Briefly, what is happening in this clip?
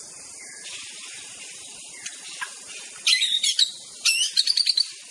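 White-rumped shama singing.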